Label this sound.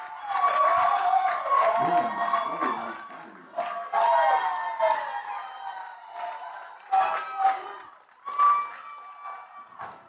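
shouting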